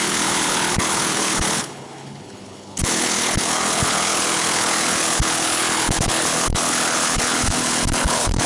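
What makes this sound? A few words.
air hammer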